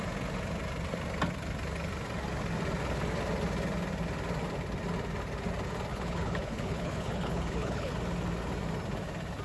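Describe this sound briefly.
Off-road 4x4's engine working on the trail.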